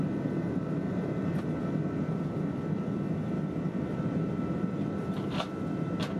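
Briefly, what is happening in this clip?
Cabin noise of an Airbus A330-300 on the ground, with a steady rush from the jet engines and airframe.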